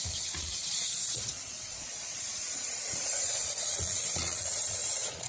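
Bathroom sink faucet running into the basin as the water supply comes back on. The flow drops about a second in, builds again, and is shut off sharply near the end, with a few soft knocks along the way.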